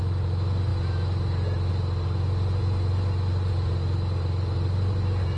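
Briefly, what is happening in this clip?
Can-Am Commander's V-twin engine running at a steady idle, warming up so the coolant circulates while air is burped out of the radiator.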